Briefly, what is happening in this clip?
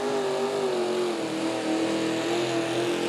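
V-8 engine of an antique pulling tractor running at high revs under full load while it drags a sled.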